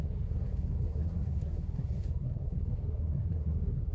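Fishing boat's engine running, a steady low rumble with a fine even throb.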